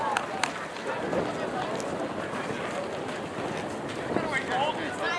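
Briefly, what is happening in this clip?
Scattered shouts from players and spectators at a ballfield over a steady outdoor murmur.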